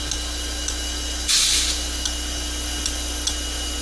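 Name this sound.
train wheels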